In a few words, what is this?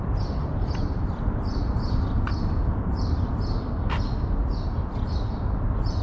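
bird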